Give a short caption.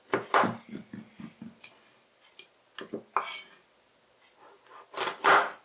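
Kitchen knife cutting through kabocha squash and knocking on a wooden cutting board as the skin is trimmed off the pieces.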